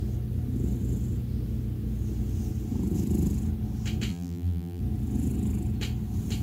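Domestic cat purring steadily while being stroked: a low rumble that swells and eases about every two seconds with its breathing.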